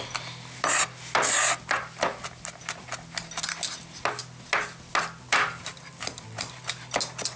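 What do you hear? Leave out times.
Knife chopping garlic on a cutting board.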